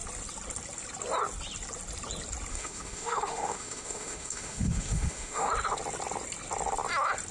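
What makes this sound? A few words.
frog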